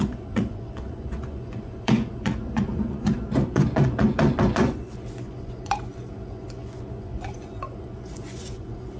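A fork docking pizza dough, its tines tapping through onto the metal baking tray: a couple of taps at first, then a quick run of knocks, several a second, for about three seconds.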